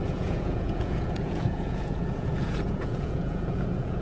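Steady low rumble inside a car cabin, with a few light rustles and clicks from snacks being packed into a backpack.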